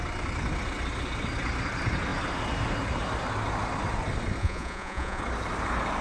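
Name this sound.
bus engine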